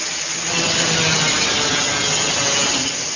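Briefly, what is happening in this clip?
Angle grinder running without a break, its disc grinding the edges of galvanized sheet-metal pieces in repeated passes.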